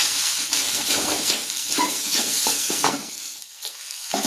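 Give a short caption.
Fried rice and greens sizzling in a wok as they are stir-fried with a wooden spatula, which scrapes and knocks against the pan again and again.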